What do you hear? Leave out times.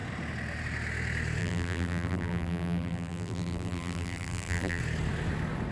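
Road traffic passing close by.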